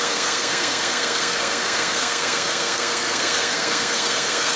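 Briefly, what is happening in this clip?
Shop vac running steadily, drawing air up a homemade air-column separator that lifts cracked black walnut shell pieces away from the nut meats. It has a steady whine throughout.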